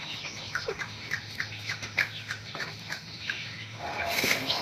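Chickens calling: many short, high cheeping chirps from young chickens, with a longer, lower call about four seconds in.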